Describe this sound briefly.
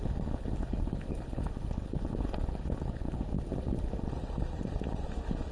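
Bubbling lava ambience: a steady low bubbling bed with frequent, irregular pops and bursting bubbles throughout.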